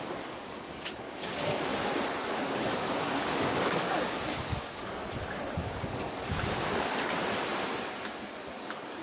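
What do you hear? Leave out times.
Wind blowing on the microphone: a steady rushing noise that swells and eases, with a few faint clicks.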